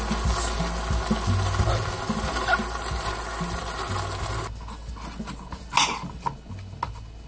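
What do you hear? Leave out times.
Chopped vegetables stirred into a stainless steel pot of meat with a spoon, over a steady hiss.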